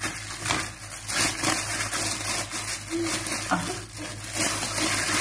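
A hand covered by a plastic bag squeezing and mixing sticky sweet-bread dough in a stainless steel bowl, with irregular crinkling and squishing.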